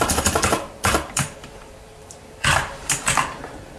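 Computer keyboard typing: a quick run of key presses in the first second as text is deleted, then a few separate clicks, the loudest about two and a half seconds in.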